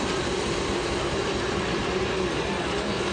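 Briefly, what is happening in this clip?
Steam traction engine driving a circular sawmill through a long flat belt: engine, belt and spinning saw blade running steadily, with a thin steady high whine over the rumble.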